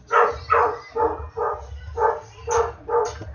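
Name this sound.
dog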